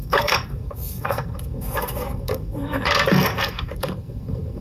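Light clicks and clatter of a paper trimmer and a sheet of paper being handled and lined up, with one louder knock about three seconds in.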